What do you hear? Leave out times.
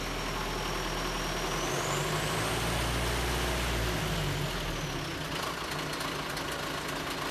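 D-245 four-cylinder diesel engine of a rotary snowblower attachment, running just after start-up while its speed is varied.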